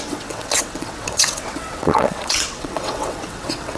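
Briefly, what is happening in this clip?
Eating sounds of a man chewing a mouthful and licking his fingers, with irregular short clicks and smacks of mouth and lips.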